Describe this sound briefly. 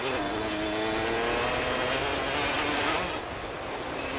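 Suzuki RM125 two-stroke single-cylinder dirt bike engine revving hard under acceleration, its pitch climbing through each gear and falling at the shifts.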